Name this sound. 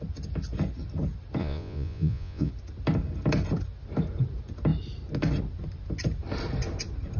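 scissors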